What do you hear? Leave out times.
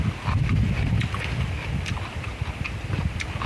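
Close-up mouth sounds of a man chewing fried fish.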